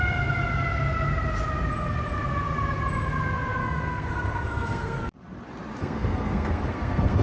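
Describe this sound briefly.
Fire engine's air horn chord sounding.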